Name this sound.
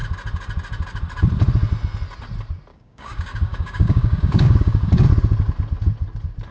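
engine starter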